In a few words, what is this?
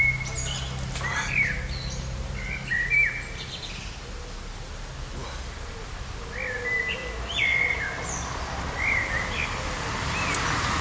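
bird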